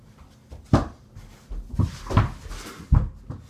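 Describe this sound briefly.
Irregular thumps and bangs of a mini basketball bouncing on the floor and hitting the door-mounted hoop's backboard, mixed with heavy footfalls.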